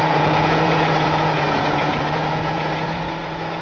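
John Deere 8260R tractor's diesel engine running steadily under load while pulling a disc harrow, with a constant low tone. The sound fades out gradually.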